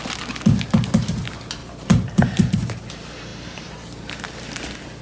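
Elastic bandage being wound around a splinted forearm: handling noise with two quick runs of soft taps, about a second apart, then fainter rustling.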